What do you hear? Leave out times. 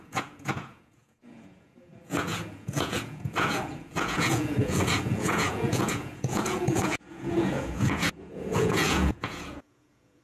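Kitchen knife cutting milkfish, onion and eggplant on a plastic cutting board. It makes runs of sharp knocks as the blade hits the board.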